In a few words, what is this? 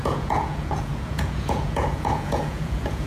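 knife chopping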